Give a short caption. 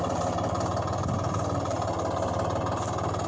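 Steady tractor-engine running sound, even and unchanging, with a few faint clicks over it.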